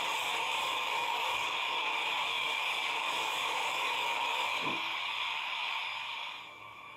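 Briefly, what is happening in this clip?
Steam-locomotive sounds from a Scale 7 model of an NSWGR 12 class engine.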